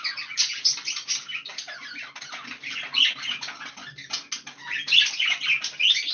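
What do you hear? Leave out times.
Budgerigars chattering and warbling, a busy, unbroken stream of quick high chirps and squawks with a few short pauses.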